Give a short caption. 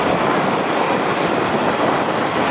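Steady rush of wind over the microphone of a camera riding on a moving motorcycle, with road and traffic noise beneath it.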